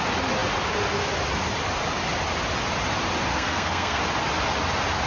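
Steady, even rush of floodwater pouring into and running across a flooded subway station concourse.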